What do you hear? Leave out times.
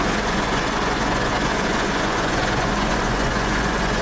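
Helicopter in flight, heard from inside the cockpit: steady engine and rotor noise with a high, steady whine over it.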